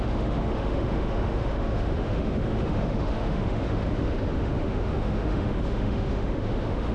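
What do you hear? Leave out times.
Motorcycle running steadily on the move, its low engine rumble mixed with wind and road noise.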